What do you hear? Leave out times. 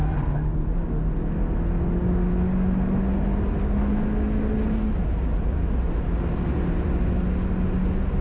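Honda Civic Si's turbocharged 1.5-litre four-cylinder, fitted with a 27Won W2 turbo, heard from inside the cabin while being driven hard on track.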